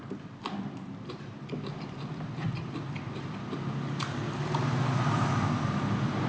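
Close-miked eating sounds: a man chewing a mouthful of rice and meat, with soft wet mouth clicks and lip smacks and a sharper click about half a second in and again about three and a half seconds in. A faint background hiss grows louder over the second half.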